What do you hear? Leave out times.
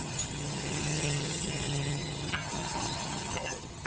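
Sharp metal clanks and knocks from motorcycle crankshaft parts being struck and handled on a steel bench.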